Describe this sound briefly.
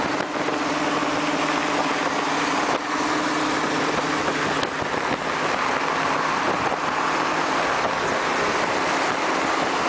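Cars cruising at freeway speed, heard from a moving car: a steady engine drone under loud rushing wind and road noise.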